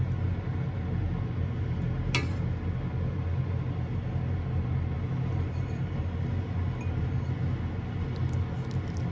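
Wooden chopsticks clink once, sharply, against the dishes about two and a half seconds in, with a few faint ticks near the end, over a steady low hum.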